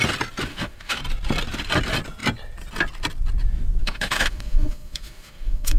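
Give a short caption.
Clay roof tiles scraping and clicking against each other as they are lifted and slid into place by hand, with a string of short knocks.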